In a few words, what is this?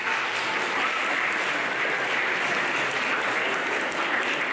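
applause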